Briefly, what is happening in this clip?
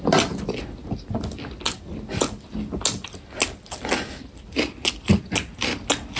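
A person eating crisp food.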